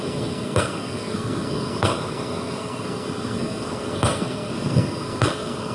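A marker tip tapping a whiteboard, five sharp taps spaced about one to two seconds apart with a few fainter ones, pointing out solfa notes one at a time, over faint room hum.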